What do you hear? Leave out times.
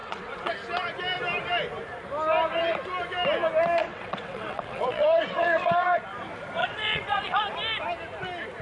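Several people's voices shouting and calling out at once, raised and high-pitched, with no clear words.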